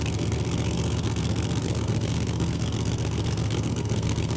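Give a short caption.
Drag racing car's V8 engine idling steadily at the starting line.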